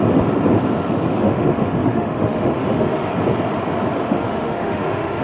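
Jet engines of a four-engine airliner at climb power after takeoff, a steady low rumble with a rough, crackling texture.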